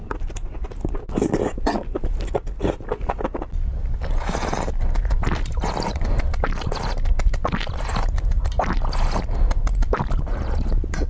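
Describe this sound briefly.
Close-miked eating sounds: chewing and slurping of spicy food, with irregular wet mouth clicks and smacks.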